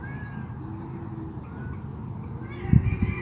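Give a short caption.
A few short animal calls, each rising and falling in pitch, the last one longer.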